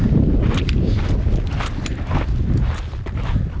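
Wind buffeting the microphone in a heavy low rumble, with scattered crunching footsteps on loose volcanic scree.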